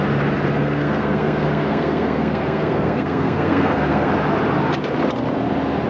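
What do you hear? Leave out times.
Land Rover 200Tdi turbodiesel engine running hard under load.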